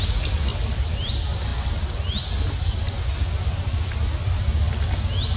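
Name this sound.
bird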